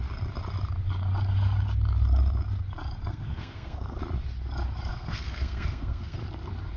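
Kitten purring close up: a low, steady rumble that swells loudest about one to two seconds in.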